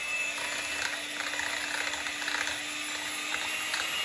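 Inalsa electric hand mixer running at a steady speed, its twin wire beaters whipping eggs and sugar in a bowl, with a few light clicks of the beaters against the bowl.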